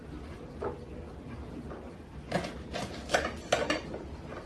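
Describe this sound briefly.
A kitchen knife cutting and handling leeks on a paper plate over a countertop: irregular taps, knocks and clicks in small clusters.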